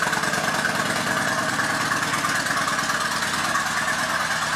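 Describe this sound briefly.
The key is turned with a click.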